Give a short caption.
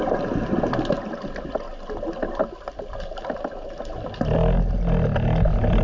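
Muffled underwater rumble and water rush heard through a camera's waterproof housing as it moves through the sea, with scattered small clicks.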